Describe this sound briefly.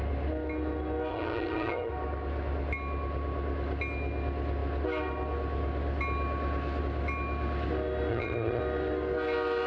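Diesel locomotive with a non-turbocharged EMD 567 prime mover running as it approaches a grade crossing, a light bell-like tick repeating steadily while its horn sounds a long blast, a short one and a final long one.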